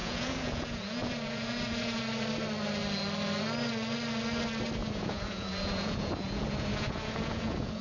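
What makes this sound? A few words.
multicopter drone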